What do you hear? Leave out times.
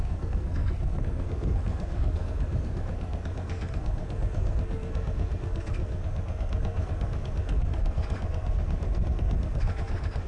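Small fishing boat's inboard engine running steadily at low speed, heard across the water as a low, even drone.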